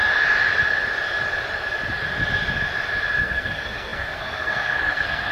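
Mitsubishi F-2 fighters' F110 turbofan engines idling on the ground: a steady high whine over a broad jet rush.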